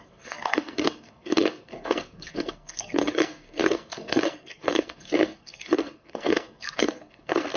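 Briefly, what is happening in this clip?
Hard clear ice being bitten and chewed, an unbroken run of sharp crunches and cracks as the chunks break between the teeth.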